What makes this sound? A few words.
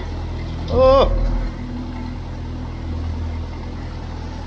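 boat engine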